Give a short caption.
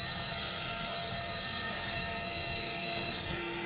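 Avid CNC router spindle running steadily as its bit cuts a profile in a wooden board: a loud, steady whine over cutting noise.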